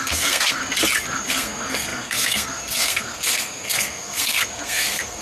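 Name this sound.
scraping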